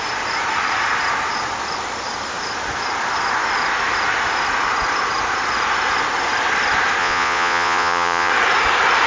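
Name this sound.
insect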